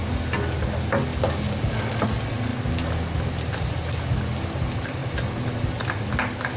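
Chopped onion frying in oil in a nonstick pan: a steady sizzle with a few scattered sharp clicks and pops, over a steady low hum.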